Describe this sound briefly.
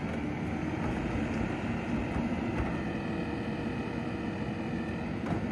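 Rear-loader garbage truck's engine running steadily while its hydraulic cart tipper lifts and dumps a wheeled trash cart into the hopper.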